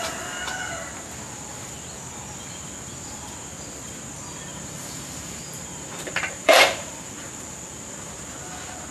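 A single short, sharp knock about six and a half seconds in, just after a couple of faint clicks, over a low steady hiss. Near the start there are faint, brief high-pitched calls.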